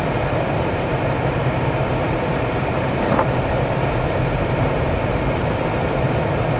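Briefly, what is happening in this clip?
Inside a moving car's cabin on a snowy road: steady engine and tyre rumble.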